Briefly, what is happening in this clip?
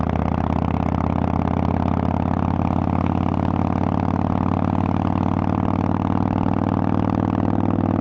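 Harley-Davidson Forty-Eight 1200XL's air-cooled V-twin running steadily through Vance & Hines exhaust pipes.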